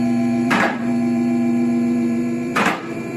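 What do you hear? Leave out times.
Two-post car lift raising the car.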